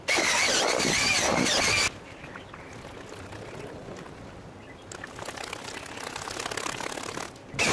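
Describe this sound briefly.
Electric drill with a mixing paddle churning moulding sand in a plastic tub: a steady motor whine over gritty churning.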